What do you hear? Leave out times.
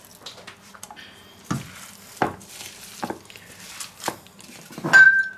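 Hands kneading chopped apple and marzipan in a stainless-steel bowl.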